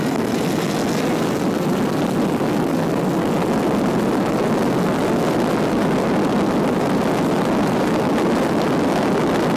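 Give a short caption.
1952 Jaguar XK120's 3.4-litre twin-cam straight-six running hard on a race track, a loud, steady engine note heard from on board the car.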